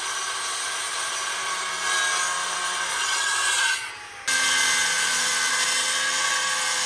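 Circular saw running as it cuts through a soffit panel, a steady whine over the grinding of the blade. The sound dips briefly about four seconds in, then picks up again.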